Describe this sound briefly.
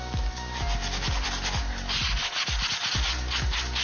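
Abrasive sanding sponge rubbed by hand over a painted wooden cabinet door in quick back-and-forth strokes, a rapid scratchy hiss. It is wearing away dried patina to give the paint a distressed, patinated look.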